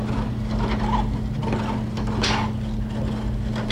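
Spring Flamingo bipedal walking robot stepping: a few short knocks of its feet and joints roughly a second apart, the loudest about midway, over a steady low hum.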